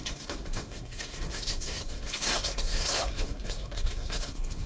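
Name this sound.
foil wrapper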